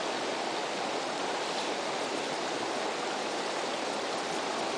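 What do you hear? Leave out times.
Steady rush of a flowing river over rocks.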